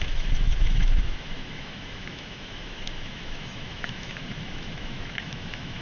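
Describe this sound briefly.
Steady rush of a shallow river flowing.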